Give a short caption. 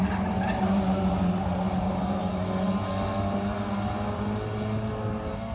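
Engines of several hatchback race cars running hard around a circuit, their pitches rising and falling as they accelerate and change gear.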